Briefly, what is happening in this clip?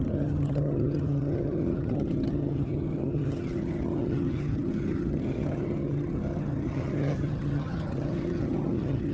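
Dirt bike engine running under load, its pitch rising and falling with the throttle, with brush and branches scraping against the bike as it pushes through.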